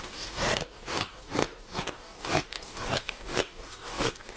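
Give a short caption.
Refrozen shaved ice crunched and chewed close to lapel microphones.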